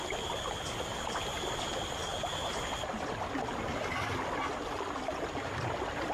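Running and trickling water, a steady wash with small drips. A faint steady high-pitched tone runs over it and stops about halfway through.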